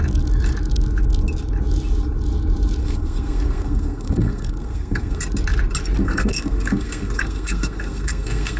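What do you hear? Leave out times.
Car rolling slowly along a rough, unpaved alley, heard from inside the cabin: a steady low rumble with constant light jingling and rattling clicks from small loose objects shaken by the bumps.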